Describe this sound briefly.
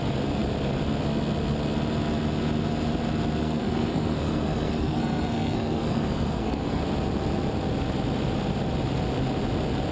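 Engine and propeller of a 60%-scale RC Piper Cub running steadily in flight, heard up close from a camera mounted on the fuselage, with wind rushing over the microphone.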